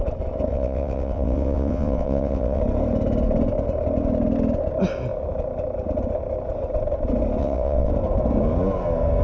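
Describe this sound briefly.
Sherco 300 SE-R two-stroke enduro motorcycle engine running under way at a fairly steady pitch, with small rises and falls as the throttle changes.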